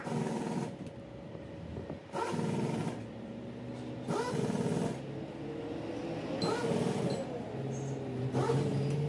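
Stick (arc) welder striking short tack welds: about five brief bursts of crackling arc, each under a second, separated by pauses, over a steady hum.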